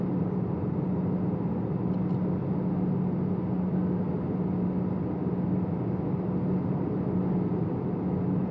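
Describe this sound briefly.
Airliner cabin noise: the steady roar of the jet engines and the airflow over the fuselage, with a constant low hum.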